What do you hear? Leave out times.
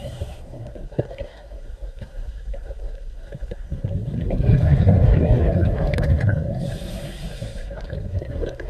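Scuba diver breathing through a regulator underwater.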